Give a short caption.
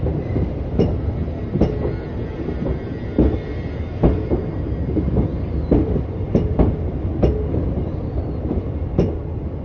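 Sotetsu 12000 series electric train rolling slowly.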